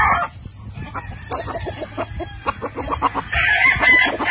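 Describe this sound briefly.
Gamefowl roosters crowing repeatedly, with clucking between the crows.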